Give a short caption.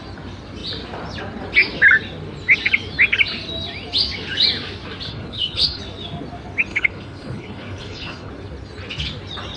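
Red-vented bulbuls chirping at the nest.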